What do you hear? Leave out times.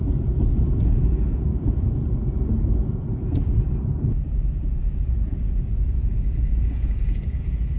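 Steady low rumble of a car's engine and tyres heard inside the cabin while driving.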